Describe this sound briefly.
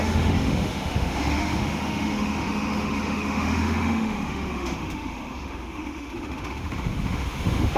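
Tractor engine running with a steady drone while the hydraulic tipping trolley rises.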